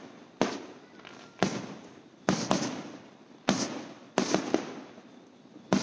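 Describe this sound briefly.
Consumer aerial fireworks bursting overhead.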